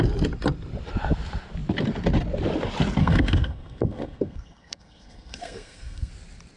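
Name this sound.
footsteps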